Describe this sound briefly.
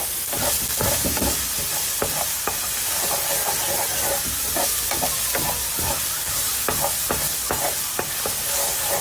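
Minced garlic sizzling in hot oil in a pan, stirred and scraped around with a wooden spatula: a steady high sizzle with many light clicks and scrapes from the spatula on the pan.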